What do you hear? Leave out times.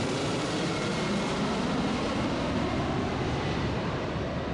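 Twin-engine Amazon Prime Air freighter jet on final approach passing low overhead.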